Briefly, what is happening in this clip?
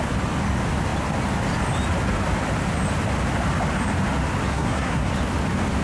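Steady low rumble and hiss of outdoor background noise, with a few faint, short high chirps scattered through it.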